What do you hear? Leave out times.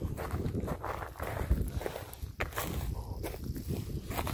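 Footsteps of a hiker walking down a steep slope of loose gravel and scree: irregular steps with a steady low rumble underneath.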